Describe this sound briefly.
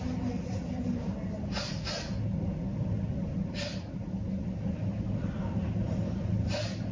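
Steady low machine hum, with a few short breathy noises over it.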